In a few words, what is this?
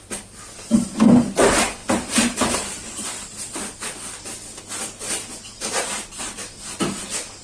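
gym equipment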